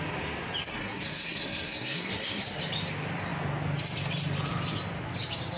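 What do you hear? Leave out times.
Many caged birds chirping and twittering together in quick, overlapping calls, with wing flaps now and then.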